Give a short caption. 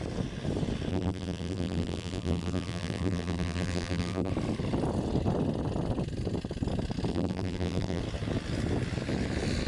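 Kubota 6040 tractor's diesel engine running steadily as it pulls its implement through a flooded, muddy field.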